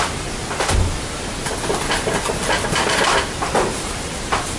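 Paintbrush working acrylic paint on a palette: scattered light taps and scrapes, with a soft thump about a second in.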